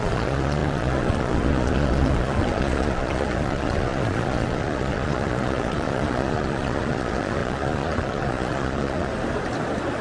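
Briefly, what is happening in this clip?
River current rushing steadily: the continuous flowing-water noise of the Gallatin River.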